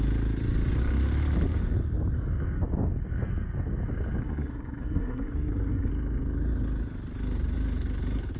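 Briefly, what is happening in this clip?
Motorcycle engine running while the bike is ridden along a rough trail, its note rising and falling.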